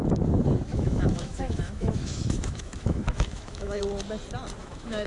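Wind buffeting the microphone, with sharp knocks and rustles from vinyl records in plastic sleeves being handled; people's voices are heard near the end.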